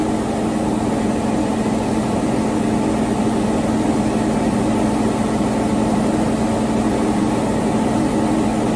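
Steady hum of a running household appliance, with one constant low tone under an even hiss.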